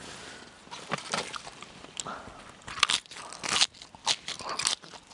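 Crisp crunching of raw food: a string of irregular sharp snaps and crackles, louder in the second half.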